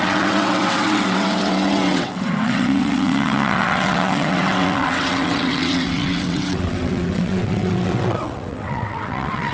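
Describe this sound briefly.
Drift cars sliding with the throttle worked hard: engines revving up and down over and over while the rear tyres squeal and hiss in wheelspin. The sound breaks off abruptly several times as one run gives way to the next.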